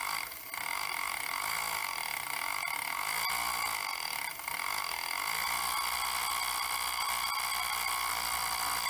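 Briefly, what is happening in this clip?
Small brass model steam engine running fast on steam from a vertical boiler: a steady high-pitched hum with hiss.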